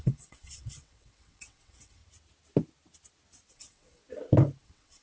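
Rolling pin working pastry dough on a floured wooden board: quiet rubbing and soft knocks, a cluster of them in the first second and a louder knock near the end.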